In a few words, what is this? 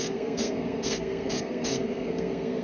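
airbrush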